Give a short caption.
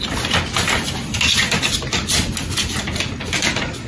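A litter of young puppies eating together from a shared metal pan and scampering about on a paper-covered floor: an irregular patter of small clicks, scratches and scrabbling.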